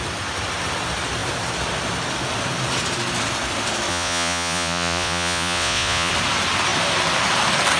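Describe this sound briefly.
Model trains, a Jouef Eurostar and a train of Bachmann multifret container wagons, rolling along the layout's track with a steady rushing, rattling noise.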